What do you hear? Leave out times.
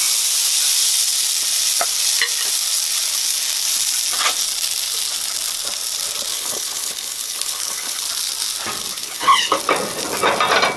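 Waffle batter sizzling steadily in a hot cast iron waffle iron.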